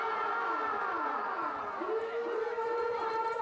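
Crowd of spectators yelling and whooping together as a bull is run through them. Many long cries overlap, falling in pitch at first, then one held high cry from about halfway through.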